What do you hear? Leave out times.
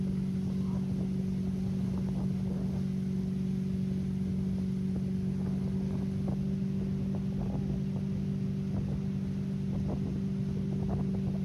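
Motorboat engine running steadily under load, towing an inflatable tube, with wind buffeting the microphone and the wake rushing behind. The engine note holds one pitch.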